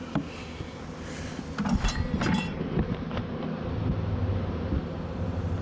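Honeybees buzzing steadily around an opened hive. Wooden frames knock and a hive tool scrapes against the box, several times in quick succession about two seconds in.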